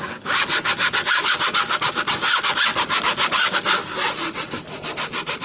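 A hand baren rubbed in quick, even back-and-forth strokes over the back of a linocut block pressed onto a canvas tote bag, pressing fabric ink into the cloth. The scratching strokes grow softer in the last couple of seconds.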